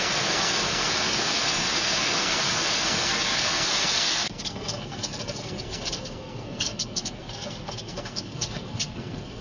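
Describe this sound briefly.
Extreme hurricane eyewall wind roaring on the microphone with a full, hissing rush.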